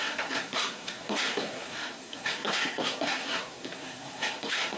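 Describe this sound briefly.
Steel palette knife scraping and dabbing thick oil paint onto a stretched canvas in short, scratchy strokes.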